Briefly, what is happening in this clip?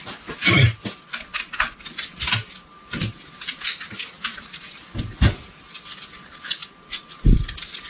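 Metal turbocharger parts being handled and bolted together by hand: irregular clicks and taps of bolts and the wastegate actuator bracket, with a small socket ratchet turning the bolts.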